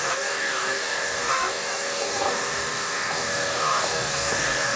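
Electric dog grooming clipper running with a steady buzz as it shaves a cocker spaniel's coat, its pitch dipping slightly a few times as the blade works through the hair.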